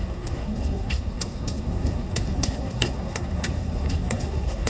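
A metal takoyaki pick clicking and scraping against a cast-iron takoyaki pan as the balls are turned in their cups. The clicks are irregular, a few a second, over a low steady rumble.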